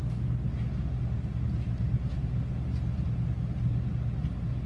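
Steady low background hum or rumble from room machinery, even throughout with no changes.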